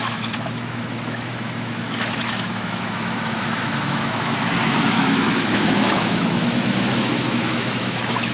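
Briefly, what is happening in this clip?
Water splashing and dribbling in a shallow plastic wading pool as a domestic goose dips its bill in and lifts it out.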